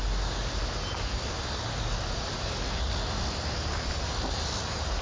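Wind rumbling on the microphone, with a few faint footsteps on grass.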